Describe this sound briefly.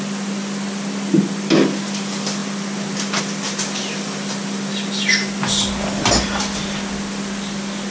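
Scattered clinks and knocks of a metal utensil on a steel mixing bowl, and sharp clicks as an electric hand mixer is handled and its beaters are put into the batter, over a steady low hum.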